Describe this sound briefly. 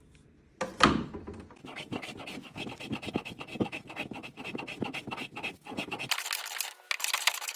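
Spokeshave shaving the edges of a walnut post in a series of rasping strokes.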